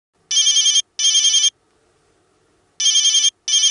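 Telephone ringing with a double ring: two short warbling rings, a pause of over a second, then two more.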